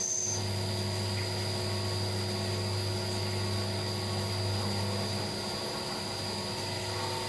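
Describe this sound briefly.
Syil X7 CNC milling machine cutting a metal plate under flood coolant: a steady spindle whine over the hiss of coolant spray and the cutting noise.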